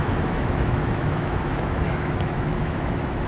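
Steady outdoor urban background noise: an even low rumble like distant traffic, with a faint steady hum.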